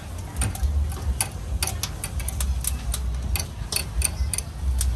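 Irregular sharp clicks and taps, several a second, over a steady low rumble.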